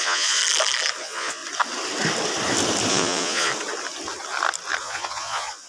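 Sea waves washing and splashing over shore rocks, swelling up about two seconds in, with wind buffeting the microphone.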